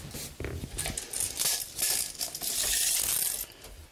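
Handling noises from the blind's top sealing strip being measured and marked: a few light clicks and knocks, then about a second of rustling near the end.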